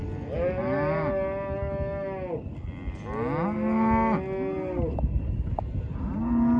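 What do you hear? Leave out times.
Cattle bawling over and over: about ten long calls that rise and fall in pitch, some overlapping, with lower, flatter moos between them.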